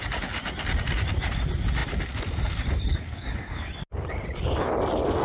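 Brushless electric ARRMA Outcast 4S RC truck driving at a distance, its motor and tyre noise mixed with wind buffeting the microphone. The sound breaks off for an instant about four seconds in, then comes back as a louder rushing noise with a faint rising whine.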